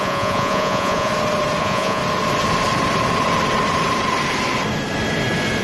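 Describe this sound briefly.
Automatic CNC wood-turning lathe running and cutting wood: a dense machine noise with steady whining tones.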